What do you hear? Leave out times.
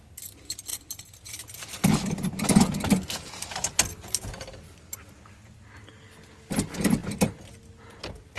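A key ring jangling at the ignition, with knocks and rustling from someone moving about in the cab.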